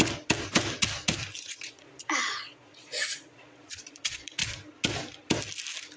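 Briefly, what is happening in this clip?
A hand pounding a bag of Cheetos on a hard surface to crush the chips.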